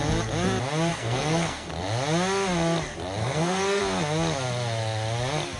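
ECHO CS-620P chainsaw's two-stroke engine running hard, its pitch repeatedly rising and falling about once a second.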